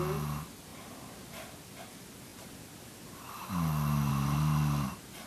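Elderly woman snoring in her sleep: a short snore at the very start, then a longer, louder snore lasting about a second and a half, starting nearly three and a half seconds in.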